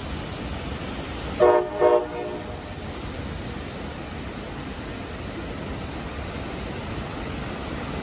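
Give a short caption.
CSX diesel freight locomotive horn.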